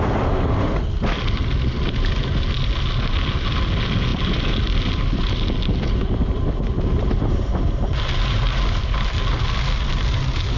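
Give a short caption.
Wind buffeting an action camera's microphone while riding a mountain bike, with tyre and road rumble underneath.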